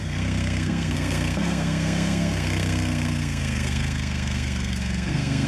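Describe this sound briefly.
Honda Transalp XL750's parallel-twin engine under way. Its pitch rises and falls again and again as the throttle opens and closes and gears change. A few short, sharp knocks come through.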